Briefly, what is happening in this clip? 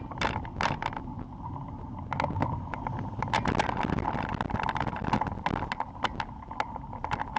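Bicycle rattling and clattering over paving blocks, with frequent sharp knocks from the frame and fork throughout. It is a suspension test in which the front shock barely moves.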